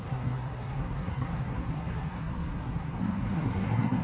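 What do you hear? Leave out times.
Car engine idling at a standstill, heard from inside the cabin as a steady low hum, while vehicles pass in front in several swells.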